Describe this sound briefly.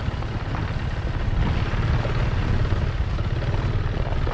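Piaggio MP3 500 maxi scooter riding on a dirt road, heard from low at the front wheels.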